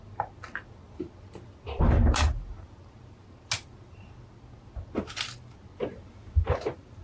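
Plastic clicks and taps as small parts are pressed onto a painted PVC scale figure: the wing pieces fitted to its back. A louder, longer thump comes about one and a half seconds in, followed by scattered sharper clicks.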